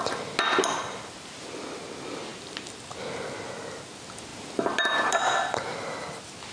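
A metal spoon clinks and scrapes against a small ceramic bowl as spice rub is scooped out, in two bursts: a few clicks near the start and a louder cluster about four and a half seconds in. Between them there is soft rubbing as the rub is spread into scored pork belly.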